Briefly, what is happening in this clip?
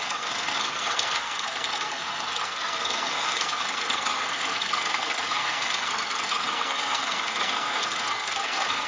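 Wood lathe running with a chisel cutting into a spinning wooden spindle: a steady, dense, fast rattling scrape that carries on without a break.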